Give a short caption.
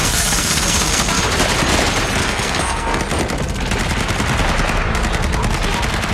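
Rapid automatic rifle fire: a dense, continuous run of shots overlapping one another as in a heavy firefight.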